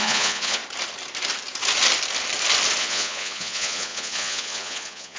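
Plastic bread bag crinkling and rustling in uneven bursts as it is handled and twisted closed.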